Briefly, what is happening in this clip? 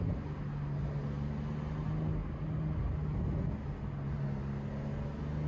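Porsche 911's flat-six engine heard from inside the cabin while driving at moderate speed, over steady road noise. The engine note mostly holds steady and rises and drops with throttle and gear changes.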